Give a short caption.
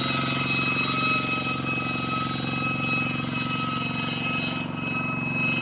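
Single-cylinder diesel engine of a two-wheel hand tractor running steadily as it is driven through a muddy rice paddy, with a continuous high-pitched whistling tone over the engine.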